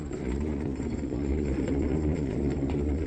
Sound effects > Objects / House appliances
OBJWhled-Samsung Galaxy Smartphone, CU Wheelie Bin Rolling Nicholas Judy TDC
A wheelie bin rolling. Recorded at Lowe's.
Phone-recording, roll, wheelie-bin, wheels